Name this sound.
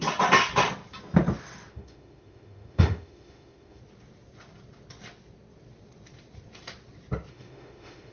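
toy handling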